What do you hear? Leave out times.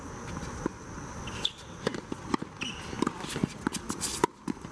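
Tennis rally on a hard court.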